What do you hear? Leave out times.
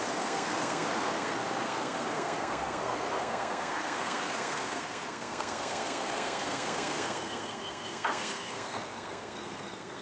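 WashTec Combiwash rollover car wash at work on a car.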